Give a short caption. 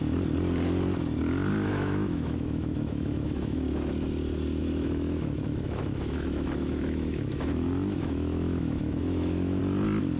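Sport quad's single-cylinder four-stroke engine running under throttle, its pitch rising and falling again and again as the rider gets on and off the gas.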